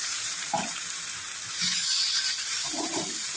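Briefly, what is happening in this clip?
Pumpkin pieces sizzling in mustard oil in a frying pan as a spatula flips them over, with a few soft scrapes and knocks of the spatula against the pan.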